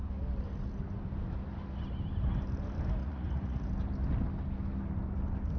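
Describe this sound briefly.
Strong wind buffeting the microphone, with a steady low hum underneath.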